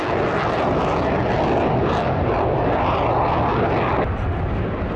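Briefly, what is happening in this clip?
Hellenic Air Force F-4E Phantom's twin J79 turbojets.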